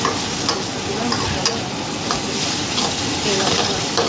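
Pad thai noodles sizzling in a wok as they are stir-fried, with a metal spatula scraping and knocking against the pan in sharp clicks about every half second over the steady sizzle.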